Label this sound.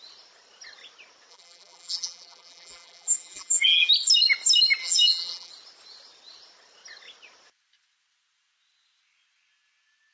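songbird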